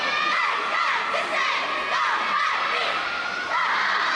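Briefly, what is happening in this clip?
Large crowd of high, young voices cheering and shouting without a break.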